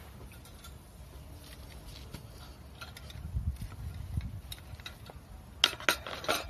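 Metal tongs and spatula clicking and clattering against a wire grill rack as a toasted hot sandwich is handled, with scattered light clicks and a quick burst of louder clatter about five and a half seconds in.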